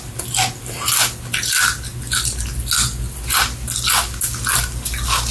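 A person chewing a mouthful of crunchy chips, a short crunch roughly every half second.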